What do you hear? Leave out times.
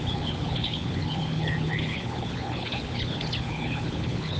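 Several wild birds chirping and calling, a busy scatter of short high notes and quick sweeps through the whole stretch, with a faint low hum coming and going underneath.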